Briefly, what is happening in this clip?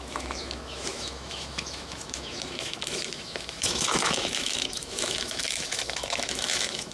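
Repotting noises: a plastic plant pot being handled and tipped out, and loose potting soil rustling and crackling as gloved hands press it around a young fig plant.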